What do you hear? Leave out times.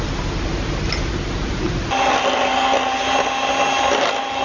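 Electric hand mixer running at a steady speed, its beaters creaming butter and sugar in a bowl.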